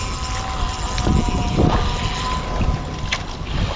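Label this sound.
wind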